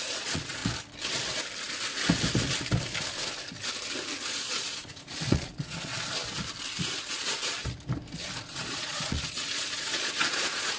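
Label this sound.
plastic bag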